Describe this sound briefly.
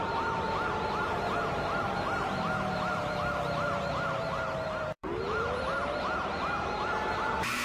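Siren-style emergency alert tone.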